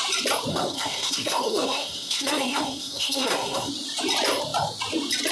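Nut and bolt forming machine running: a regular rhythm of sharp metallic strokes, roughly two a second, over a steady rushing noise.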